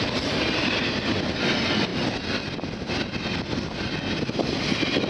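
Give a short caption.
Double-stack container train's well cars rolling past: a steady rumble and roar of steel wheels on rail.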